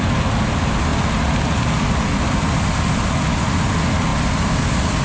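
Hot air balloon propane burner firing steadily into the envelope's mouth during hot inflation, a loud even rush. Under it runs the small gasoline engine of the inflator fan.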